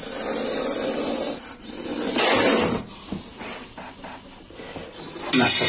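Indian cobra hissing: one loud, forceful hiss about two seconds in. Steady high chirring of crickets runs underneath, and there is a brief rough rustle near the end.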